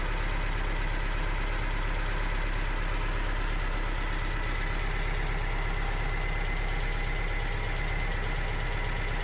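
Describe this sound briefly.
VW Bus engine on dual Weber 48 IDA carburettors idling steadily while its idle mixture screws are turned for the tune, with a thin, steady whine running over the engine sound.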